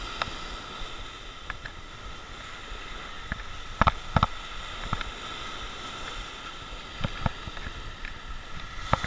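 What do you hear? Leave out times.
Spinning reel cranked to play in a hooked tailor on a light bream rod, with surf washing on the shore.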